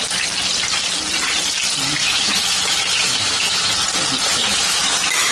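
Breaded beef cutlets sizzling and crackling as they shallow-fry in hot oil in a pan, while metal tongs turn them. A sharp metal click near the end as the tongs are set down on the stove.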